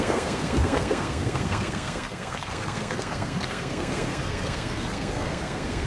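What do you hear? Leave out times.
Water gushing up from a well and rushing and splashing across a flooded courtyard, a steady rushing noise.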